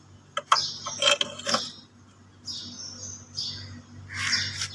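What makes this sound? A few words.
ratchet wrench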